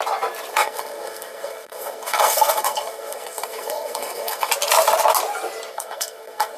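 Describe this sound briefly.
Utility-knife blade cutting through the side of an empty plastic engine-oil bottle: irregular bursts of scraping and crackling with several sharp clicks.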